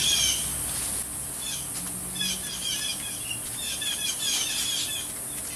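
Songbirds chirping in the background, many short high calls repeated throughout.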